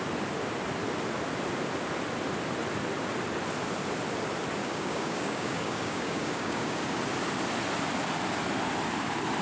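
Floodwater rushing in a swollen creek and pouring over a road in a steady roar, growing a little louder near the end.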